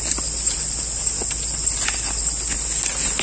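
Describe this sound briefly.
Steady high-pitched drone of an insect chorus, with scattered light clicks and ticks over it.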